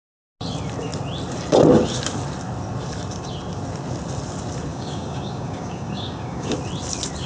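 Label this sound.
wire stripper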